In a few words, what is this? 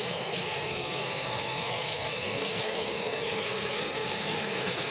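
electric motor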